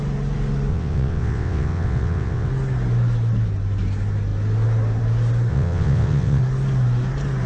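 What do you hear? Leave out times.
Nissan GQ Patrol's TD42 4.2-litre straight-six diesel engine pulling up a rough dirt track, heard from inside the cab.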